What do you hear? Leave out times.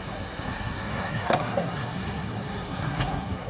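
Kobelco SK220 crawler excavator working a hillside cut: its diesel engine runs steadily under load, with irregular clunks and knocks as the bucket digs into and dumps rocky soil.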